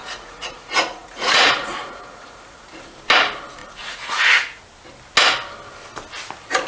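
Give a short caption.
A wrench clanking and clicking against the steel deck and belt idler arm of a zero-turn mower.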